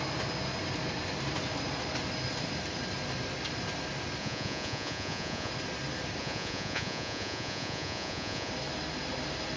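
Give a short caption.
Cabin noise from a Cessna 208 Caravan's single Pratt & Whitney PT6A turboprop engine running: a steady drone with a high turbine whine.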